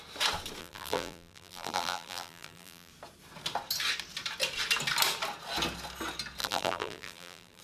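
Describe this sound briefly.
Irregular rustling and clattering as loose wiring is pulled out of a car's engine bay, wires and connectors knocking against the metal bodywork.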